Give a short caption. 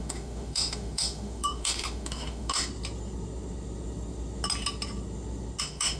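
Raw chuck steaks being flipped with metal tongs on a metal sheet pan: a short shuffle of meat and metal and a couple of sharp clicks.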